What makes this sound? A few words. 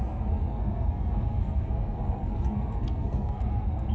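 train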